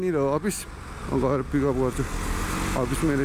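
A voice in short bursts over the steady rumble and road noise of a motorcycle being ridden in traffic, with a rushing hiss between the bursts.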